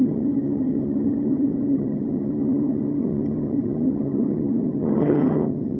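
E-bike on the move: a steady low whine from the motor over wind and road noise, with a brief rush of noise about five seconds in.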